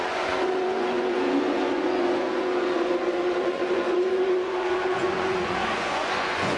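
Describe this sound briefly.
Ice arena goal horn sounding one long steady chord of several tones over crowd cheering after a goal.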